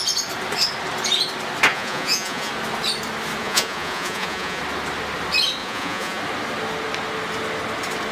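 Scattered light clicks and taps of screws, a screwdriver and metal drive parts being handled in a steel computer case, over a steady background hum and hiss.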